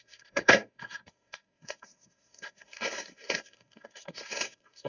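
Clear plastic shrink wrap being torn off a box of hockey cards and crumpled: one sharp rip less than a second in, then irregular bursts of crinkling.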